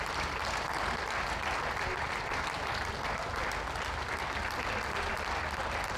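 Ringside audience applauding steadily: many hands clapping at once.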